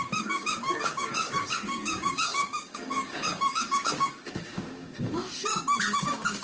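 Squeaky dog toy squeezed over and over in quick succession, several short high squeaks a second, pausing briefly about four seconds in, then starting again.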